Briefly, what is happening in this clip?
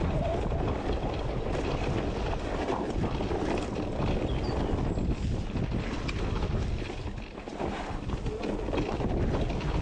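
Wind rushing over the camera microphone during a fast downhill run on a Propain Ekano electric mountain bike, with constant clatter and knocks from the tyres and bike over rough, dry dirt trail.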